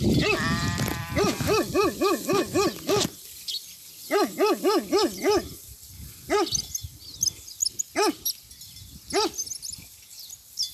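Maremma sheepdog barking, first in quick runs of about four barks a second, then in single barks a second or more apart that die away near the end.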